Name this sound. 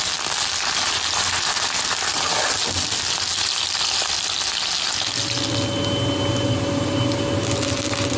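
frying food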